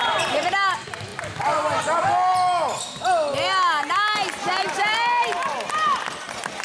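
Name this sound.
sneaker squeak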